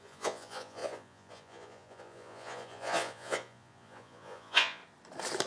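Cardboard box and card insert being handled: irregular rustles, scrapes and light taps, with the loudest crackle about five seconds in.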